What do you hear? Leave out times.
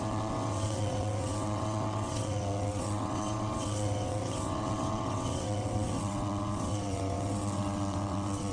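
Engine-powered brush cutter running as it cuts tall grass, its engine note wavering up and down as the cutting head meets and clears the grass.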